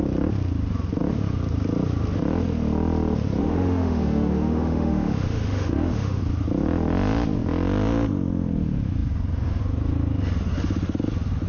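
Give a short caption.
Honda XR400's single-cylinder four-stroke engine on a dirt bike being ridden, its pitch rising and falling continually with the throttle, over frequent knocks and clatter from the bike on rough ground.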